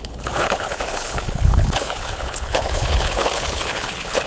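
Irregular clicks and knocks of rocks rattling against the plastic tipping bed of a Bruder toy dump truck, over a steady hiss.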